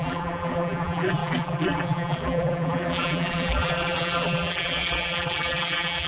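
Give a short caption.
Cordless drill running with a foam polishing pad, buffing polish onto a plastic headlight lens.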